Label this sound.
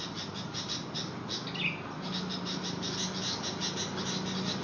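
bulbul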